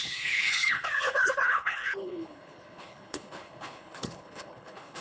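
A baby squealing and giggling in high-pitched cries for about two seconds, which stop suddenly; then two short taps about a second apart, a football being kicked up off a foot.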